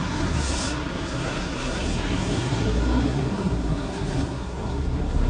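Car pulling away, heard from inside the cabin: low engine and road rumble that grows slightly louder as it gets moving.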